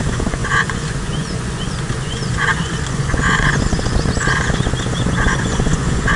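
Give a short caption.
Steady low rumble of wind and road noise from a moving vehicle.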